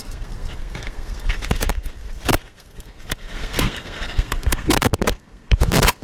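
Close handling noise as a striped bass is held and unhooked from a plug: rustling, scraping and sharp clicks and knocks, with two louder rushes of noise past the middle.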